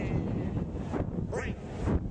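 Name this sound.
airplane engine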